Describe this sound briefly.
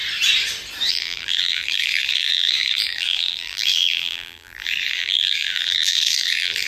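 Cockatiel chick giving rapid, scratchy calls over and over.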